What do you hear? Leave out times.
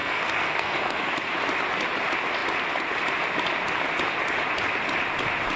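Audience giving a long, steady round of applause, many hands clapping at once.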